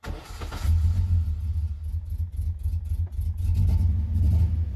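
1988 Nissan R31 Skyline's engine cranking briefly and catching just under a second in, then idling with a steady low rumble, heard from the driver's seat. It starts with the newly wired kill switch in the on position.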